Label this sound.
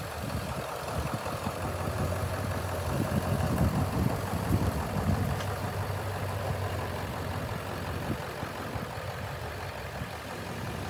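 truck engine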